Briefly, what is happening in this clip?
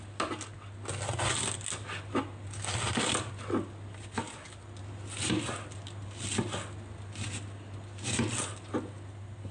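Kitchen knife shredding a head of white cabbage on a wooden cutting board.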